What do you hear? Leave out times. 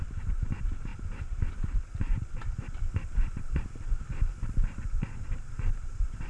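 Point-of-view ride on a mountain bike over tarmac: a low rumble of wind and tyres with a constant irregular rattle of clicks and knocks from the bike and camera mount over the bumpy path.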